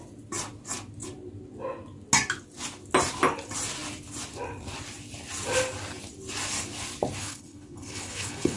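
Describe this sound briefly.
Hands kneading wet whole-wheat dough in a stainless steel bowl: irregular squishing and rubbing.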